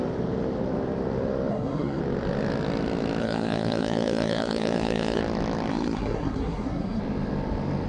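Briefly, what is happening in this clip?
Small automatic motor scooter's engine running at riding speed, its note rising and falling with the throttle.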